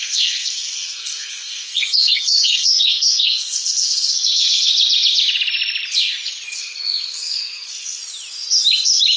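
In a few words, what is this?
birds and insects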